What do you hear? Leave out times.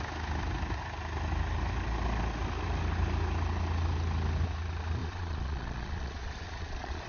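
Piper Archer's four-cylinder Lycoming O-360 engine and propeller running at low taxi power as the plane taxis past.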